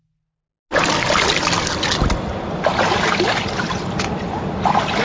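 Silent for about a second, then river water splashing and trickling as a person stands waist-deep in the water, with water streaming and dripping off her body.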